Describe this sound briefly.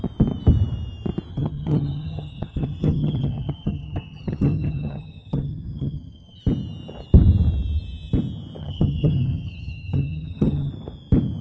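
Aerial fireworks shells bursting with booms and crackling.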